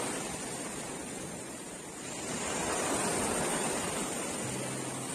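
Sea surf washing in at the water's edge, a steady rush that swells as a wave surges up about halfway through and then eases, with some wind on the microphone.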